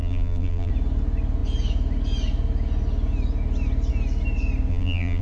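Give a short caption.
Small birds chirping in a run of short notes, each sliding down in pitch, over a steady low hum.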